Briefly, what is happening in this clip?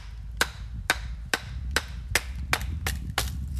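A wooden mallet hammering the back of an axe driven into a block of wood, splitting it.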